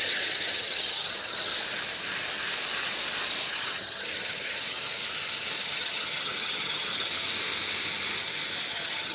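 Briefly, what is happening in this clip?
Garden hose spraying water into and through the coil fins of a central air conditioner's outdoor condenser unit, with a thumb pressed over the open hose end instead of a nozzle: a steady hiss of spray as the coil is washed clean.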